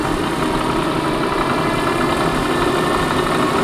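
Safir-5 turbojet's electric starter motor spinning the engine's compressor shaft at a steady speed, a faint even hum. The starter is engaged and under load, drawing about 63 amps through a PWM speed controller.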